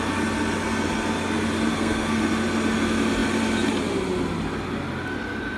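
Robit V7S Pro robot vacuum running on carpet, a steady motor and suction hum. About four seconds in its note drops and a higher whine comes in, as it switches from cleaning to heading back to its charging dock.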